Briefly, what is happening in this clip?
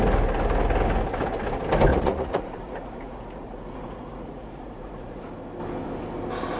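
Volvo Penta marine diesel starting up and running steadily.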